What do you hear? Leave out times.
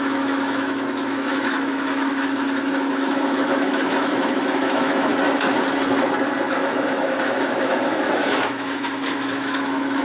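Drill press running with a steady motor hum while a 5/8-inch twist drill bores through steel plate, the cutting noise changing in level a few times.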